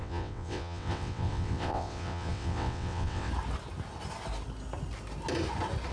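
Paprika powder frying in melted butter in a nonstick frying pan, with a steady sizzle under the scraping and tapping of a wooden spatula as it is stirred. A louder single knock near the end, the spatula striking the pan.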